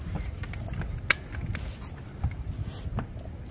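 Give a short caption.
Footsteps climbing wooden stairs.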